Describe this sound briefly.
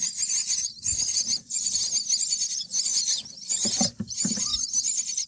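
Common myna nestlings begging.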